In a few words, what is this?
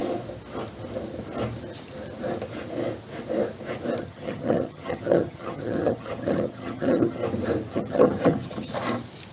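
chain wrench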